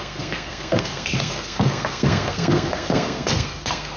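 Footsteps hurrying across the flat, about two steps a second.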